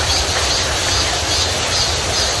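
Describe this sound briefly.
Shallow rocky mountain stream running, a steady rushing hiss.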